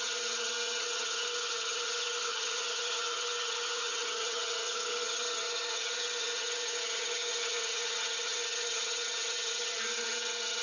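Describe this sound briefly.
Overhead drive spinning a rose engine lathe's drilling frame cutter as it bores into the side of a walnut tube: a steady, even motor whine and hiss.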